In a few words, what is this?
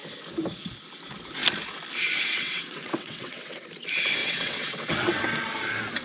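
fishing reel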